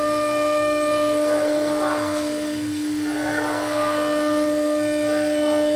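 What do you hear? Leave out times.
Steady machine hum at one pitch, with an overtone, from a running auto-tool-change CNC router, with faint scattered workshop sounds over it.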